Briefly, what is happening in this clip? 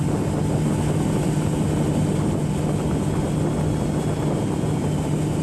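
A motorboat's engine running steadily at cruising speed, an even hum with a rushing hiss over it.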